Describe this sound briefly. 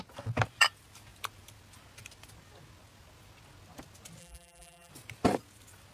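A dozen or so irregular sharp clicks and light knocks from handling a small electric crepe maker and thin pancake wrappers on a wooden board, against a steady low background hum.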